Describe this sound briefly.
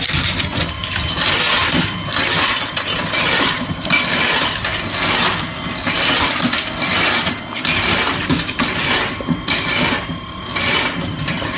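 Automatic pet feeder dispensing dry food.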